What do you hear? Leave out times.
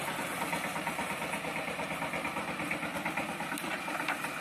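FORTE 18 hp mototractor engine running steadily as it pulls a trailer loaded with logs.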